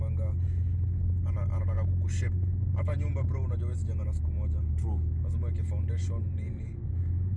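Steady low engine and road drone inside the cabin of a moving BMW 3-series, with a brief dip near the end, under a man's talking.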